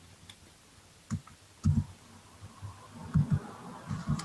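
A handful of faint, scattered computer keyboard keystrokes, a few in quick pairs, over near-silent room tone.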